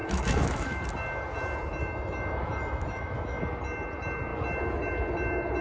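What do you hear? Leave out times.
Level-crossing bell ringing steadily as a VIA Rail passenger train approaches.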